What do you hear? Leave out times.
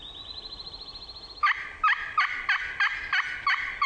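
Wild-turkey yelping in five short runs of raspy notes.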